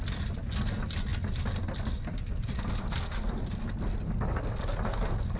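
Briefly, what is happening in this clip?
Bicycle wheels rolling fast over a bridge deck.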